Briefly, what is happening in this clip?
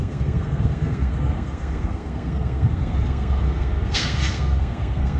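Freight train hauled by twin WCAG-1 electric locomotives rumbling steadily across a steel girder railway bridge.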